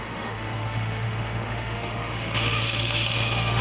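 Tractor diesel engines running steadily with a deep, even hum. About two and a half seconds in, the sound gets louder and harsher.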